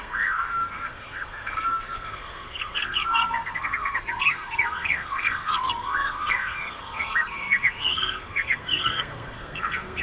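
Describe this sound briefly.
Many birds chirping and trilling at once in a dense, overlapping chorus of short calls and quick pitch sweeps, with no break.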